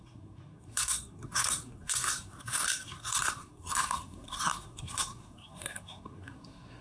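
Crunchy bites of a hard piece of edible baked clay being chewed: about nine sharp crunches roughly two a second, starting about a second in and growing fainter near the end.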